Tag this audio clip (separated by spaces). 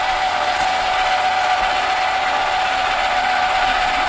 winch electric actuator